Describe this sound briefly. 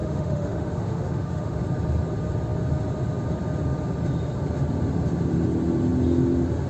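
Car driving on a wet road, heard from inside the cabin: a steady low rumble of engine and tyres with a faint steady whine.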